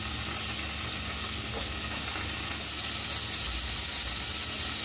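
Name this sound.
frying pan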